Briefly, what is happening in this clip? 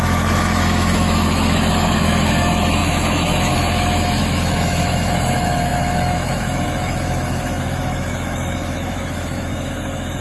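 Tractor engines working under load while plowing. First an old tractor's engine runs with a fast, even pulse.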